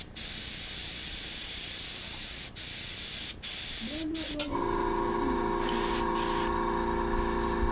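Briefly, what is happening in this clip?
Airbrush spraying paint: a steady air hiss broken by many brief gaps as the trigger is released and pressed again in short strokes.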